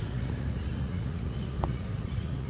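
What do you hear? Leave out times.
Outdoor ambience.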